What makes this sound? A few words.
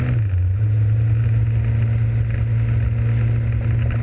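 motorcycle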